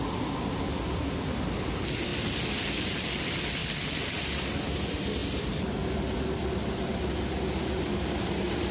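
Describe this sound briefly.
A wailing emergency-vehicle siren.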